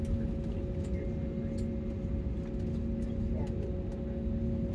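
Airliner cabin noise while the jet taxis on the ground: a steady low rumble with a hum of several fixed tones from the turbofan engines, heard from a window seat over the wing.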